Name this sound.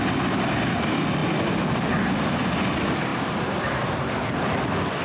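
jet engine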